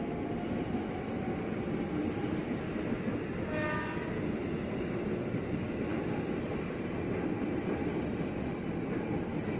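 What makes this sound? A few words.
commuter train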